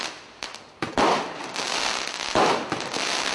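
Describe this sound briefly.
Standard Fireworks 'Champagne Sparkle' multi-shot barrage cake firing.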